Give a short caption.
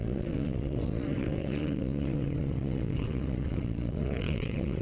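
Dirt bike engine racing on a motocross track, revving up and down as the rider accelerates and shifts, heard up close from a camera on the bike.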